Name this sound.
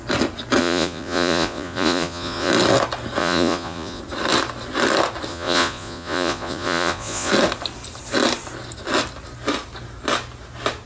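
cornstarch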